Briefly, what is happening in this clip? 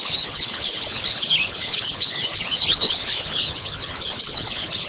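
A group of white-eyes (pleci) chattering together: many high, thin chirps and short trills overlapping without pause.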